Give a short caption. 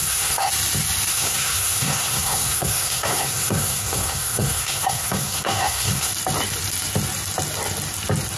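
Chopped garlic sizzling in butter and oil in a nonstick frying pan, stirred with a metal spoon that taps and scrapes against the pan again and again. The sizzle slowly fades over the stretch.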